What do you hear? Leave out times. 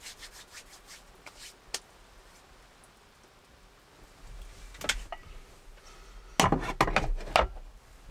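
Handling noises at a wooden table and wall rack.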